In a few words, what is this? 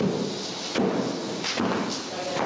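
ladle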